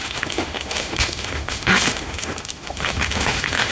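Yellow paper mailer envelope handled and pulled open by hand: faint crinkling and rustling of paper, with a sharp crackle about a second in and another near two seconds.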